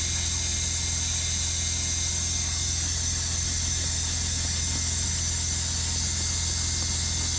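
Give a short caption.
Carpet extractor's vacuum motor running with a steady hum and whine.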